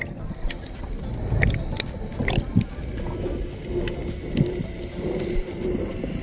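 Underwater ambience picked up by a diver's camera: a low rumble of moving water with scattered sharp clicks and a faint steady hum through the middle. It drops off abruptly near the end.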